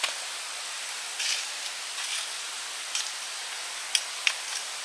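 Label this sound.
taps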